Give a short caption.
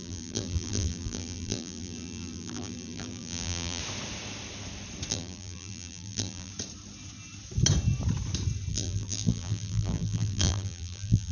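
Construction work: irregular sharp clicks and knocks, like tools and stones striking metal.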